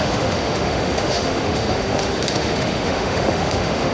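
Steady background noise of a busy train-station concourse: a constant hum of the big hall with faint distant voices and a few small clicks.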